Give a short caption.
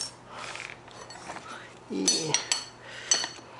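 Screwdrivers levering a tight tyre bead onto an electric scooter wheel rim.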